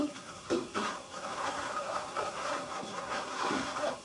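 3D-printed plastic jet pump housing pushed into the cut in a carbon-fibre RC boat hull: two knocks in the first second, then a steady scraping rub as it is worked into place.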